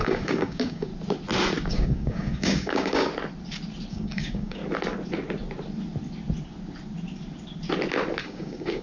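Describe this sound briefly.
Cats crunching dry cat treats off the floor: irregular crackly crunches.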